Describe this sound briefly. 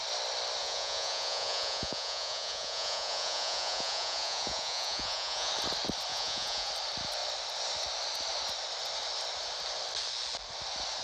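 Steady static hiss from the speaker of a Uniden PRO-401HH handheld CB radio receiving empty 27 MHz AM channels.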